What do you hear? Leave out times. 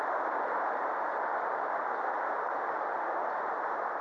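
Shallow river water running steadily over a stony bed.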